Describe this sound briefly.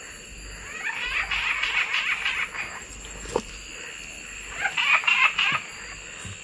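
Two bouts of rapid, repeated animal calls from the night rainforest.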